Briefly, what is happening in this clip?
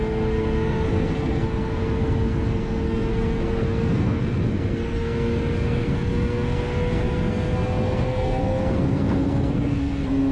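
BMW S1000RR inline-four sport-bike engine pulling hard at highway speed.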